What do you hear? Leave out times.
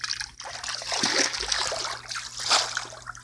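Floodwater in a flooded crawl space splashing and trickling in uneven surges.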